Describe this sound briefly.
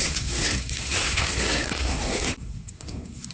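Dry leaf litter and gravelly soil rustling and crunching as a hand digs small mushrooms out of the ground.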